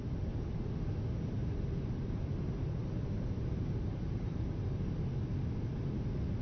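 Airbus A320 flight-deck noise on short final approach: a steady, loud low-pitched rush of airflow and engines with no distinct events.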